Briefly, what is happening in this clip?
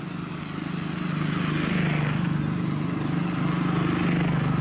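Motor vehicle traffic running nearby.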